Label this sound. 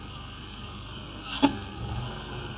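drain jetter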